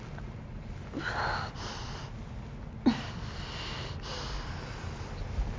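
A person breathing in sleep, a few noisy breaths a second or two apart.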